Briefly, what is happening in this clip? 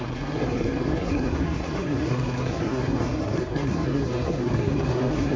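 Quad bike engine running steadily while being ridden at an even speed.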